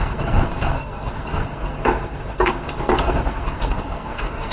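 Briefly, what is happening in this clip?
Irregular light clicks and knocks, about eight in all, from hands and a small tool working a hose and its fittings around an engine's valve cover.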